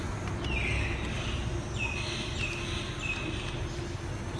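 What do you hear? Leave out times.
Remote-controlled long-reach CAT 320D model excavator working, its electric motors giving short high-pitched whines one after another as the boom and arm move, over a steady low hum.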